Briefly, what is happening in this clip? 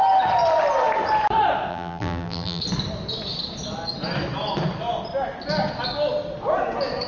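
Live sound of a basketball game in a gym: players and spectators shouting and talking, with a basketball bouncing on the hardwood court, echoing in the hall.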